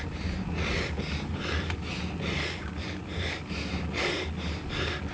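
A cyclist breathing hard and rhythmically while climbing a long hill, about two breaths a second, over steady low wind and road rumble.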